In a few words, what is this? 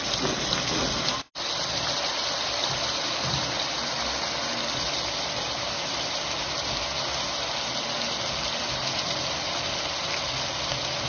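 frying food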